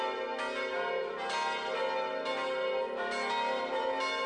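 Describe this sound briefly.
The electrically swung bronze bells of the Collegiata of San Gimignano, cast by De Poli, ringing a festive full peal.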